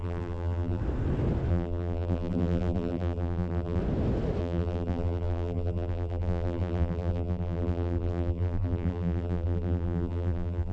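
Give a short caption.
A car driving: a steady, low rumble of road and engine noise, with wind on the microphone.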